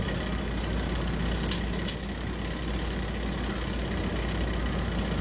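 A steady low hum under a faint even background noise, with two short faint clicks a little after one and a half seconds in.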